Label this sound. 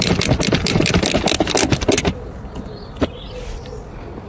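cordless screwdriver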